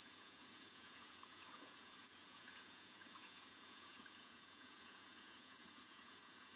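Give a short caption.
A bird calling.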